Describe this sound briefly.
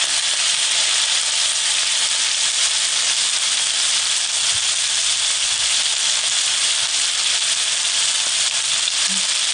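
Pork belly rolls wrapped around fatty aralia shoots sizzling in oil in a frying pan, a steady hiss. The rolls are browned and cooked through.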